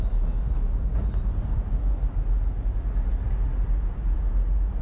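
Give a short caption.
Steady wind rumble on the microphone of a bicycle-mounted camera riding over brick paving, with city road traffic behind it.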